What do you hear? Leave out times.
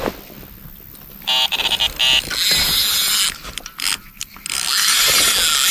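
A carp rod's fishing reel ratcheting and whirring in long rasping stretches as the rod is taken up from its rest.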